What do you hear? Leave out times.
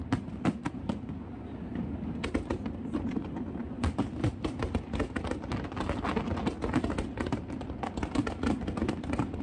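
Aerial fireworks going off in a dense barrage.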